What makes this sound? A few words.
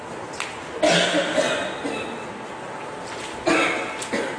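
cough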